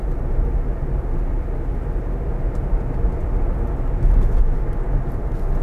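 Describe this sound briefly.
Steady road noise of tyres and wind heard inside the cabin of an electric Tesla Model Y cruising at freeway speed.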